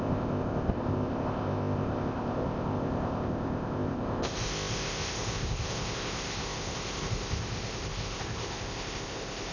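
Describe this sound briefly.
Waterfall crashing down a rock face: a steady rush of falling water.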